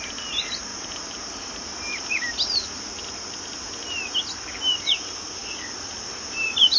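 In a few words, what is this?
birds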